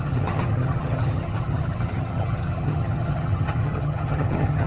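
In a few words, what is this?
diesel engine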